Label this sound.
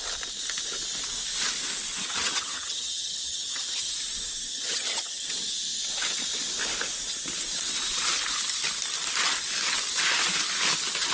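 leaf litter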